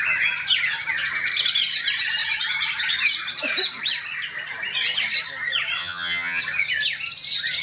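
White-rumped shama (murai batu) singing a long, unbroken run of loud, rapidly changing phrases: ringing shot-like notes, glides and chattering trills.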